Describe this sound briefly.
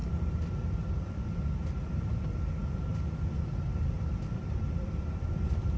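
Airliner cabin noise while taxiing, heard inside the cabin: a steady low rumble with one steady high-pitched whine from the wing-mounted jet engines.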